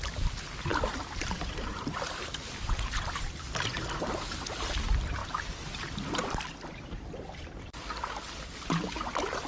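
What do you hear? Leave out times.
Kayak paddling on calm water.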